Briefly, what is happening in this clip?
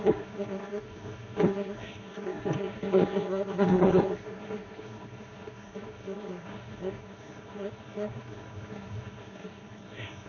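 Yellow jackets buzzing steadily around and against a phone lying on the ground, with the hum rising and falling as individual wasps pass close, and occasional sharp taps.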